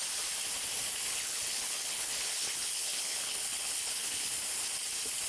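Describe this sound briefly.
Small jeweler's torch flame hissing steadily as it heats a strip of reticulation silver to reticulate its surface.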